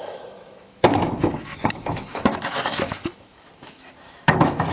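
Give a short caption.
Handling noise around an aluminium supercharger case: two bouts of clattering knocks and rattles.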